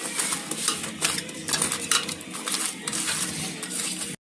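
Thin metal rod scraping and clinking through hot embers and ash in a wood-fire stove as jackfruit seeds are turned to roast in the coals: a stream of short scratches and light metallic clicks. The sound cuts off abruptly shortly before the end.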